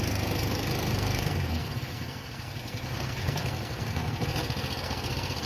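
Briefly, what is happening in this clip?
Single-cylinder 420cc engine of a Mudskipper long-tail mud motor running under way, its speed shifting a couple of times.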